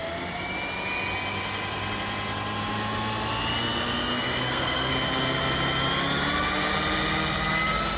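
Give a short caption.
Electric 1/5 scale Saunders-Roe Skeeter RC helicopter spooling up.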